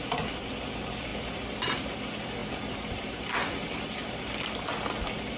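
Wooden spatula stirring and knocking in a frying pan of stew, a few separate sharp knocks. Near the end, a plastic bag crinkles as it is handled.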